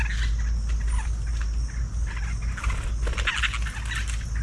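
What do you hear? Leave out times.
Birds calling with many short, scattered chirps over a steady high hiss.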